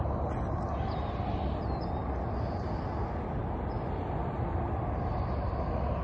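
Steady low outdoor background rumble, with a few faint bird chirps in the first few seconds.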